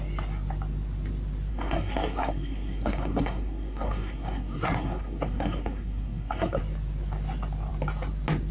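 Scattered light clicks and taps of small plastic toy figurines being handled and set down, with a sharper knock about four and a half seconds in and another about eight seconds in, over a faint steady hum.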